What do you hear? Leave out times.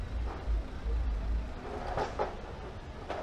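City street traffic: a steady low rumble of vehicle engines running in the lane beside the pavement.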